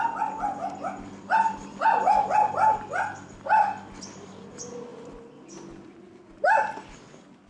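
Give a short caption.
A dog barking: two quick runs of about half a dozen barks each.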